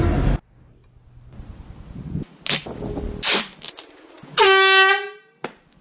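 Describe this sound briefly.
Two short blasts from a bicycle-mounted air horn.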